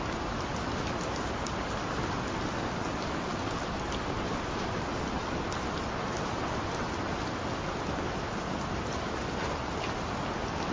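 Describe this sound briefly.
Steady rain falling: an even hiss with many small drop ticks scattered through it.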